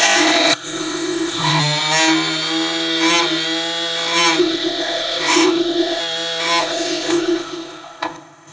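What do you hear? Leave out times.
Milwaukee M12 cordless die grinder with a Pferd medium-hard grinding disc running on hot-rolled steel at about 10,000 RPM, giving a steady high motor whine with grinding rasp.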